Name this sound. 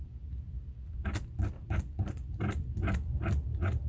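dab tool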